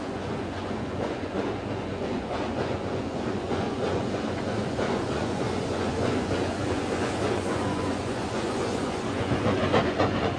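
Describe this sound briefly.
Steam locomotive pulling away: a hiss of steam.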